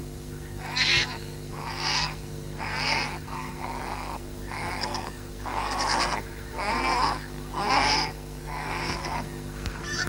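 Newborn brown bear cubs in a straw den crying: faint, short squealing calls repeated about once a second, each bending up and down in pitch.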